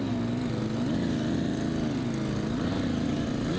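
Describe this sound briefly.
300cc two-stroke enduro motorcycle engine heard from on the bike while it is ridden, its pitch rising and falling again and again as the throttle is opened and closed.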